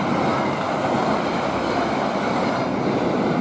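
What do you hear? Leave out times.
Passenger train coaches passing close by, a loud steady running noise of steel wheels on rail.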